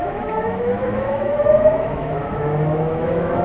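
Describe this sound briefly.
Tokyu 9000 series train heard from inside a motor car as it accelerates: the VVVF inverter and traction motors give several whines that climb steadily in pitch over the rumble of the running gear.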